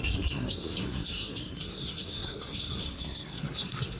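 Many small birds chirping at once, a steady chorus of rapid, high-pitched chirps.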